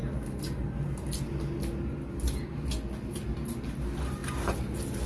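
Hands kneading chapati dough in a plastic bowl: irregular soft squishes and small sharp clicks as the dough is pressed and folded against the bowl.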